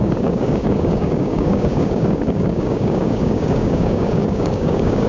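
Wind buffeting a microphone on a fast-moving bicycle: a loud, steady, low rumble with no breaks.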